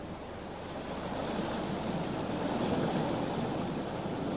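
Sea surf breaking on a flat shore: a steady rushing wash of waves, swelling a little louder around the middle.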